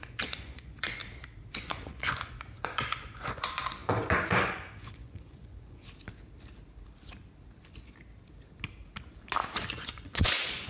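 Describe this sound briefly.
Sticky green slime being peeled out of a plastic tub and squeezed by hand, making bursts of crackling, squelching and sharp little pops.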